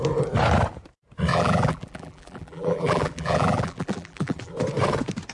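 Horses whinnying several times in a row, with hooves clopping between and after the calls.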